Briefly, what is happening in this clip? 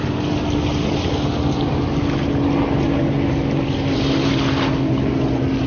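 Steady hum of a motorboat engine, slowly dropping in pitch, with wind gusting on the microphone.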